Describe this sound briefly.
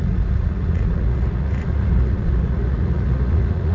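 Scania S500 truck's diesel engine running, heard from inside the cab.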